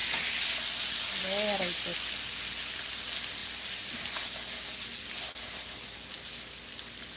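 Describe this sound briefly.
Diced tomatoes, onion and smoked pork sizzling steadily in hot coconut oil in a frying pan while being stirred with a silicone spatula.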